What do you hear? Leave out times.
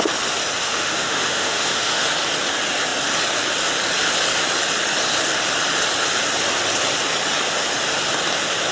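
Steady hiss of wind and small waves on a lake.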